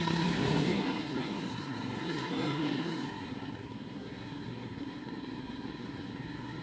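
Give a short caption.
Small kick-start quad bike engine running and being revved, its pitch rising and falling several times.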